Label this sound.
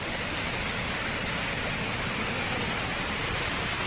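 waterfall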